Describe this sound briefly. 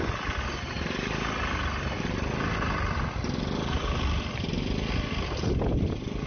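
Outdoor harbour ambience.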